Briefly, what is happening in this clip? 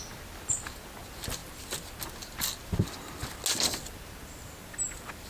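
Hand work in a pit of loose soil: scattered sharp knocks and clicks from tools and timber, with short bursts of scraping and rustling in the dirt.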